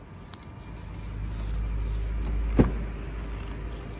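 Low rumble of a handheld camera being moved, swelling for a couple of seconds, with one sharp thump about three seconds in.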